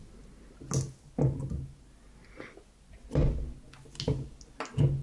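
Long false nails poking into clear slime in a jar, making about five separate short squishy pops and clicks, the loudest about halfway through.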